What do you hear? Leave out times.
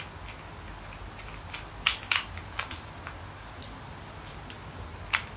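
Irregular sharp clicks and taps of a small clip or case being handled and fitted at a belt, coming in clusters with pauses between them.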